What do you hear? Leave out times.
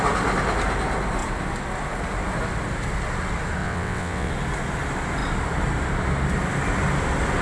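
Steady street traffic noise.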